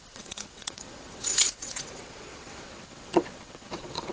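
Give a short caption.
Digging in stony rubble: scattered sharp clinks and knocks of stones and hard fragments striking each other and the digging tool.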